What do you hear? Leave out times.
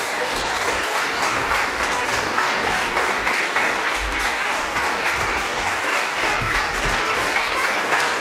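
Concert audience applauding.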